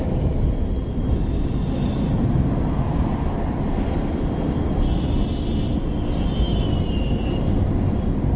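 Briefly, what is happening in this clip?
Steady road and engine rumble heard inside a car driving through city traffic, with car horns honking several times.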